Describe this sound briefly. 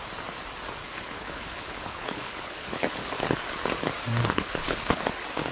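Steady rain falling, an even hiss.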